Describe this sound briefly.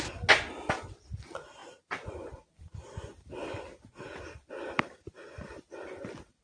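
A person walking on dirt ground, with short, fairly regular footsteps and breathing close to the microphone.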